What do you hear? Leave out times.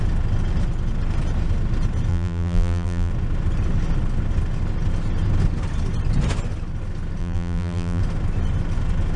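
Minibus engine running steadily with road noise, heard from inside the cabin while it drives along.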